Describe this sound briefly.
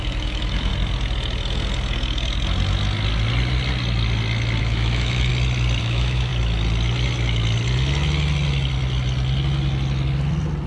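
Heavy diesel engine of earth-moving machinery running throughout, its pitch rising and falling several times as it is revved up and let back down, with a steady high whine above it.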